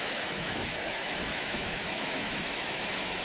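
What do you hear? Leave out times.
Loud, steady rush of violent tornado wind driving heavy rain and hail.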